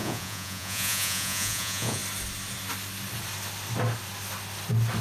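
Liquid poured into a hot wok of stir-fried vegetables, hissing and sizzling as it hits the pan; the hiss swells about a second in and then fades. A few light knocks follow near the end.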